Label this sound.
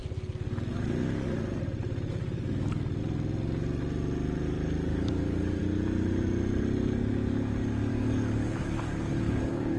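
moped engine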